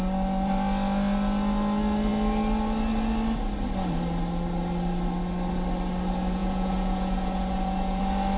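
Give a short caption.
Acura RSX Type-S's K20 four-cylinder engine heard from inside the cabin under track driving.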